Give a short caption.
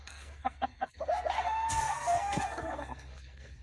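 Gamefowl roosters crowing over and over, about six long crows spread through.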